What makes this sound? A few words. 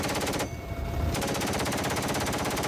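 machine gun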